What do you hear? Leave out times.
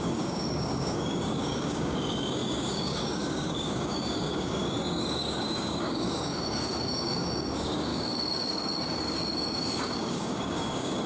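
Passenger train rolling into the station: a steady heavy rumble of wheels and carriages.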